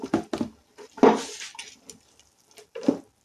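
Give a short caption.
Wooden spoon scraping and knocking against metal cooking pots while thick ogbono soup mixture is scooped from one pot into another and stirred. There are several short scrapes and knocks.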